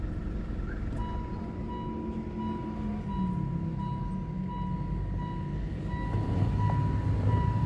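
A Mitsubishi Pajero Sport's dashboard warning chime beeps evenly, about twice a second, starting about a second in. The cluster shows the steering wheel unlocked with the engine off. Under it is a low traffic rumble that grows louder near the end.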